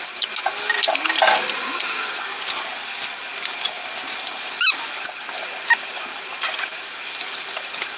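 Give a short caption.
Quick, light metallic clicks and clinks of pliers working thin wire scrollwork loose from a metal clock face, busiest in the last part.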